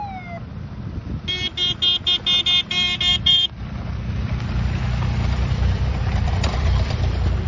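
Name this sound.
motorcycle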